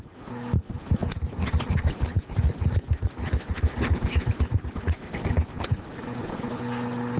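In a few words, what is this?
clicking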